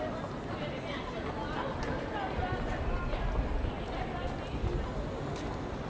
North City, Dublin, Ireland - Saint Patrick's before parade
Sound walks around Dublin before and after the world wide known Saint Patrick's parade.
This first recording was taken two hour before Saint Patrick's parade the parade on the single day in which an unmotorized Dublin reveals a whole different soundscape experience
17 March